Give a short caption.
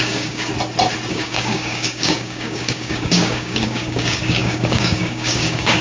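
Cats crunching dry kibble from small plates: irregular crisp clicks and crunches over a steady low hum.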